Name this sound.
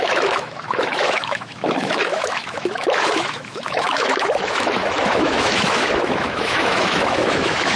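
footsteps in water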